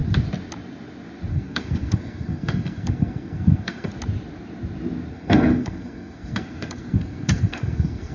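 Computer mouse clicking, a dozen or so short sharp clicks spread irregularly, over a low rumbling background noise.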